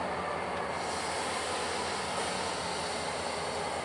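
Steady hiss over CSX EMD diesel locomotives standing on the track with their engines running.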